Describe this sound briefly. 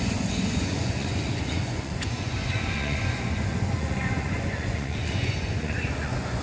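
Steady low rumble of a passenger train coach rolling slowly during shunting, heard from aboard, with a few brief clicks of wheels over rail joints.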